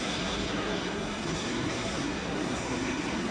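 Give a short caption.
Vertical lathe turning a large cast bell while its cutting tool machines the inside of the bell to tune it: a steady mechanical running noise with faint high tones and no sudden knocks.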